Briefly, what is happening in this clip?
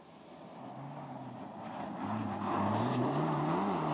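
Renault Clio 1.6 rally car engine revving hard on a snowy special stage, over several passes. The pitch climbs and drops again and again as it shifts gears and lifts for corners. Loud rushing noise comes with the closest passes.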